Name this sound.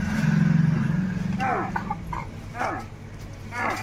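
vehicle engine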